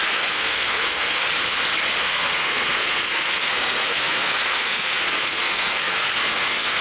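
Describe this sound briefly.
Heavy hailstorm: hailstones and rain pelting down in a dense, steady hiss.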